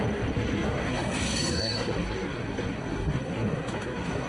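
Empty rock gondola cars of a freight train rolling past with a steady rumble of wheels on rail. About a second in, a short high-pitched metallic wheel squeal rings out for under a second.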